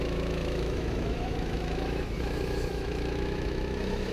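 Go-kart engine running under way, heard close up from on board the kart. Its note climbs slowly, breaks briefly a little past halfway, then climbs again, over the rumble of the kart and tyres.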